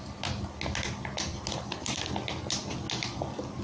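Thin plastic bag crinkling and crackling in the hands as it is squeezed and tipped over a steel bowl: faint, irregular sharp clicks.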